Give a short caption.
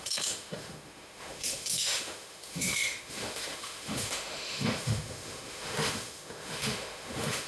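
Cutlery and dishes handled.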